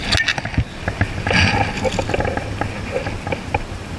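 A hooked fish being reeled in on a spinning rod and reel, with light splashing and handling noise at the water. A single sharp click about half a second in is the loudest sound.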